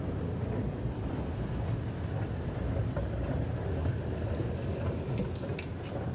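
Loud, steady low rumble in an underground MRT station, with a few light clicks near the end.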